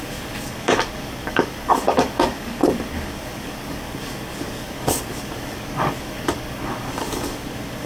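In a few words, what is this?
electric screwdriver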